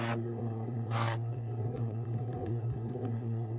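Steady low drone of a Diamond DA42-VI's twin Austro AE300 turbo-diesel engines at takeoff power on the climb-out, with a brief hiss about a second in.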